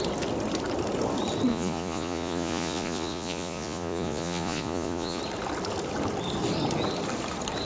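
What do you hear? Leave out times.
Water pouring steadily into a stone hot-spring bath, a continuous splashing rush, with faint voices of people in the background.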